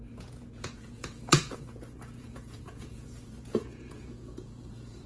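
A few sharp clicks and taps of a spatula and metal mixing bowl as thick cake batter is scraped out into a cake pan, the loudest about a second in, over a faint steady hum.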